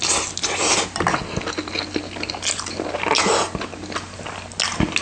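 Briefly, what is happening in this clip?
Close-miked chewing of a mouthful of pad thai noodles: wet, clicking mouth sounds.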